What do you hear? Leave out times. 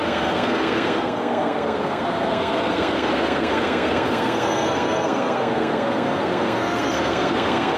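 Heritage first-generation diesel-electric locomotives of a loaded grain train, including B74 and S303, passing close by at low speed. Their engines run with a loud, steady drone whose tones waver slowly in pitch, over the rumble of the train rolling on the rails.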